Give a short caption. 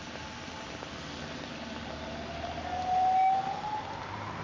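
Steady rain falling on a wet street.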